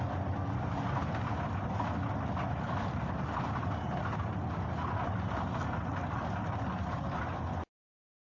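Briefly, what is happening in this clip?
Steady engine and road noise of a city bus in motion, heard from inside the cabin.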